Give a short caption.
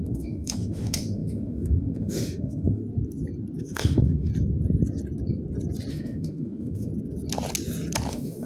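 QiYi Skewb puzzle being turned by hand: irregular plastic clicks and clacks as its corner layers twist and snap into place, coming in quick runs.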